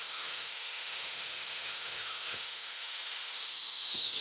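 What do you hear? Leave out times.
A handheld power tool with an abrasive wheel grinds the paint off the steel moped exhaust so the weld will take.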